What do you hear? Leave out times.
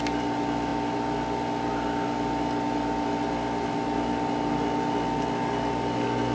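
Hot-air rework station running: a steady mechanical hum from its air blower.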